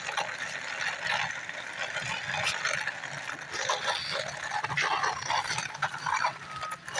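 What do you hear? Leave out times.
Plastic toy three-wheeled auto-rickshaw being pushed by hand along a rough concrete surface.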